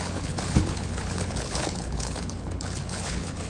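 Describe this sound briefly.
Thin plastic bag crinkling and crackling in irregular bursts as hands handle and unwrap a parcel, with the clear plastic sleeve of the package rustling.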